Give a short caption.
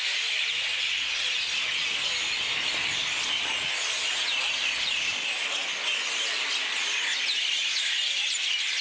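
A large flock of small birds chattering in street trees as they gather to roost for the night: a loud, continuous din of shrill calls with no break.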